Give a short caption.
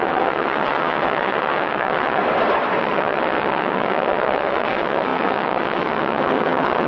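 Steady city street traffic noise, cars passing with the general roar of a busy street.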